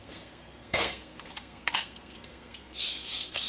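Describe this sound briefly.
Metal clicking and rattling from a Columbia automatic drywall taper's head mechanism as it is handled and worked by hand, coming in irregular bursts with short pauses between.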